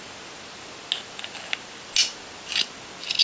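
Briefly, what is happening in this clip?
Close-up clicks, taps and light scrapes of small metal model-engine parts being assembled: a hex key working in small screws and a small electric motor with a gearbox being handled and fitted. The sounds are isolated and sparse, with a few sharp metallic clicks standing out.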